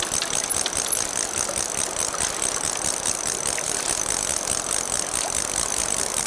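Fly reel's click-and-pawl drag clicking rapidly and continuously as a hooked summer steelhead is played on a spey rod, over the rush of the river.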